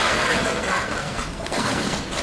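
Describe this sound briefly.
Close handling noise: continuous rustling and scraping with many small irregular clicks, like hard plastic being rubbed and fiddled with.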